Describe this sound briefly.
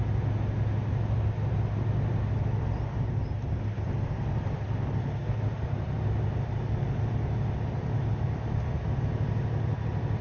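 Truck cab interior while driving.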